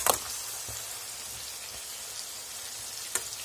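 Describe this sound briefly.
Chicken, peppers and tomatoes sizzling in a frying pan while a spoon stirs them, with a few scraping clicks.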